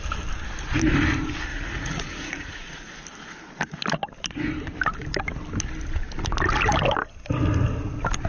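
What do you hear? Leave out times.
Muffled underwater noise heard through an action camera's waterproof housing.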